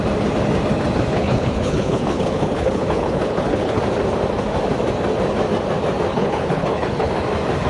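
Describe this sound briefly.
Freight train cars rolling past with a steady rumble and the clickety-clack of wheels over the rail joints.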